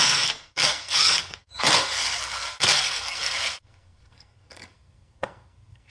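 DeWalt cordless impact driver with a hex bit backing out the Allen head screws on a winch's end housing. It runs in four short bursts of under a second each, followed by a few light clicks.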